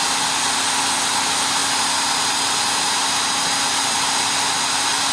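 Cordless drills running steadily at high speed, driving the pinions of a bevel-gear differential gearbox: a constant whir of drill motors and meshing gears with a steady whine over it.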